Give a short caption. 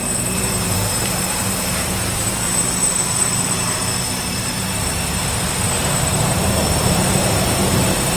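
Xaircraft X650 quadcopter's electric motors and propellers buzzing in flight. The pitch wavers as the throttle changes.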